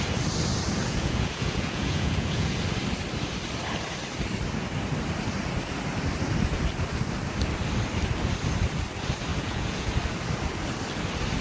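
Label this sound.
wind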